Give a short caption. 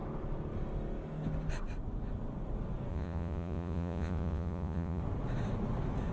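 Chevrolet Cruze diesel engine heard from inside the cabin as the car sets off and drives under load.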